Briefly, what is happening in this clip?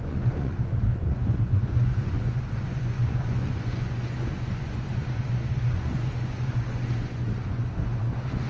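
Steady wind rushing and buffeting over a camera microphone in a tandem paraglider's flight, a low rumble that rises and falls with the gusts.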